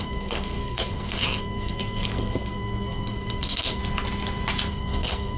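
Scattered clicks, taps and paper rustles of hands handling mail packaging and a hard plastic graded-card case on a tabletop, with a cluster of sharper rustles about three and a half seconds in.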